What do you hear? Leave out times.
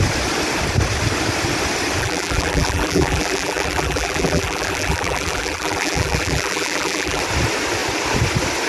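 A shallow river running over a stony riffle: a steady rushing hiss of water. Irregular low gusts of wind buffet the microphone now and then.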